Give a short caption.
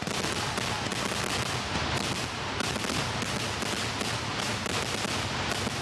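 Aerial fireworks going off in a rapid barrage.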